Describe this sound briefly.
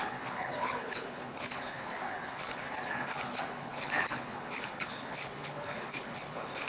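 Scissors snipping through a wool yarn pompom to trim it round.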